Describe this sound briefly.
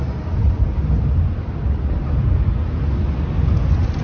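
Low, fluctuating rumble of outdoor city background noise.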